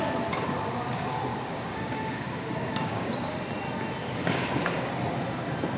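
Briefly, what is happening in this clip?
Badminton rackets striking a shuttlecock during a rally.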